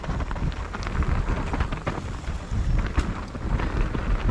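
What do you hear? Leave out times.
Mountain bike descending a rocky dirt trail: tyres rolling and crunching over loose stones and roots, the bike clattering with many small knocks, over steady wind rumble on the microphone.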